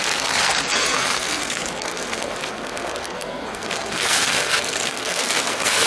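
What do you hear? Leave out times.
A plastic bag crinkling and rustling in bursts as a knife and hands work on a carcass laid on it, over a steady hiss of running water.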